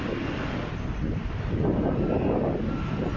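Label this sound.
traffic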